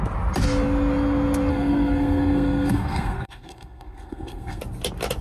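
A dying car horn: a short blip, then one low steady note held for a little over two seconds before it cuts off. Near the end comes a quick run of sharp clicks as a horn button is pressed repeatedly.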